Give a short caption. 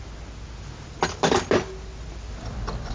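Angle grinder running with a steady whine as the edge of a brass lure blank is ground against its disc.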